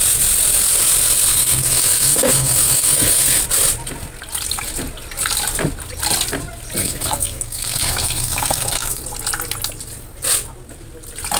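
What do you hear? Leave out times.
Coconut milk being squeezed by hand out of wet grated coconut, splashing and trickling into a plastic basin.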